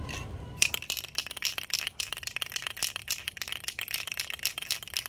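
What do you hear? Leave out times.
Irregular scraping and rustling strokes by hand.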